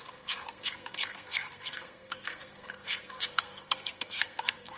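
A spoon stirring a thick yogurt-and-spice marinade in a bowl, clicking and scraping against the bowl in quick, irregular strokes.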